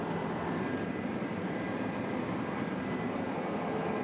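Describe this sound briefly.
Helicopter in flight, heard from inside the cabin: a loud, steady rush of engine and rotor noise with a thin steady whine over it.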